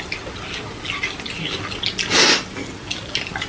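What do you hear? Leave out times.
Close-up wet eating sounds of people chewing and sucking saucy chicken wings off the bone: small smacking and clicking mouth noises.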